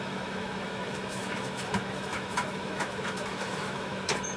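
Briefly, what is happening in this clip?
A steady mechanical hum from kitchen equipment.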